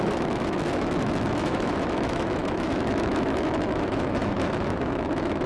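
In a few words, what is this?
rocket engine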